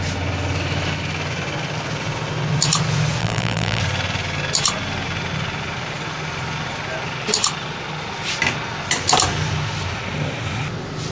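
Barber's scissors snipping hair: about four sharp double clicks a couple of seconds apart, over a low steady hum.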